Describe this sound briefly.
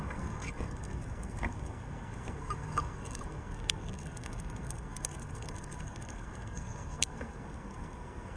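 Steady low rumble of road traffic, with scattered light clicks and taps.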